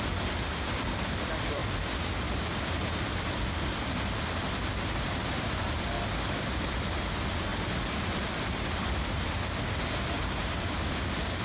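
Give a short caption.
Steady, even rush of a tall waterfall falling into a gorge.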